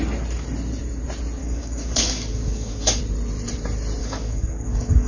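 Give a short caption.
A long-handled hoe scraping and raking dry grass and straw across dirt ground, the straw rustling, with a few sharp knocks as the blade hits the ground.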